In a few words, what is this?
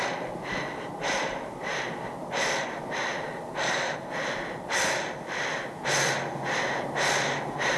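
breathing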